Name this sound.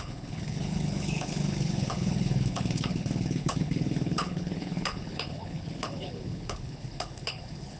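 blacksmith hammer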